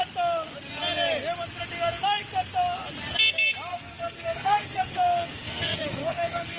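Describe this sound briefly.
Street traffic and a car engine, with a vehicle horn tooting.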